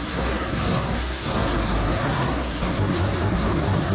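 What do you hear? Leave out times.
CNC turret punch press rapidly punching a perforated hole pattern into stainless steel sheet: a loud, steady run of fast punch strokes over the machine's running noise.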